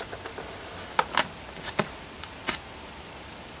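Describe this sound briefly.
Scattered sharp crackles and clicks of an adhesive stencil sheet and its backing being handled, peeled and pressed around an airsoft rifle's stock.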